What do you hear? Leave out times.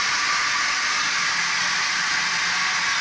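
Toilet flush, pitched down.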